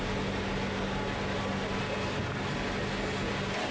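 Forge-shop machinery running: a steady, loud drone with a low hum.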